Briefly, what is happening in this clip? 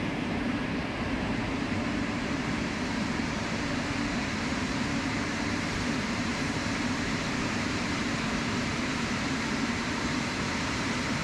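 Drying blowers of a Christ Cadis C17 rollover car wash, blowing air in a loud, steady rush with a low hum and no let-up.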